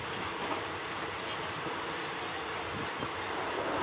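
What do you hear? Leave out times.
Passenger train running along the line, heard from inside the carriage: a steady rumble and rattle of the wheels on the track.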